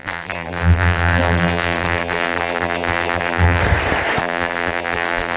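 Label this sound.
applause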